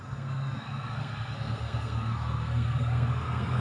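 A steady low motor rumble that slowly grows louder, like an engine running nearby.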